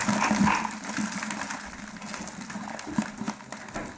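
Live crabs clicking and scraping their shells and legs against the sides of a metal pot as it is jostled: a dense rattle in the first second, then lighter scattered clicks.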